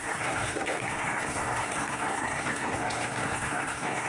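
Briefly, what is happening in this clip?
Steady rain, with water pouring off the edge of a tin roof in a continuous stream.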